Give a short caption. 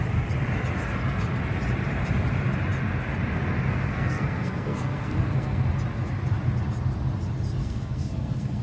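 Car running in traffic, heard from inside the cabin.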